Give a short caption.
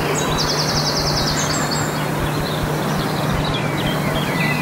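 Woodland birds chirping and singing.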